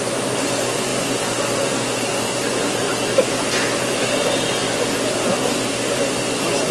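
Steady whirring hum of a robotic press-brake cell as the robot arm carries a large sheet-metal part, with one sharp click a little past the middle.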